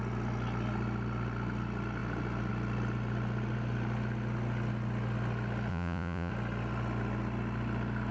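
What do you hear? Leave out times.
A JCB backhoe loader's diesel engine running under load as it pushes and carries earth.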